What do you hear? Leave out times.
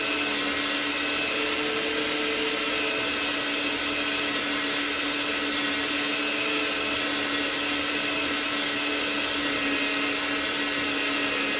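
Parkside portable metal band saw running under load, its blade cutting through a rusty steel bar, with a steady motor whine.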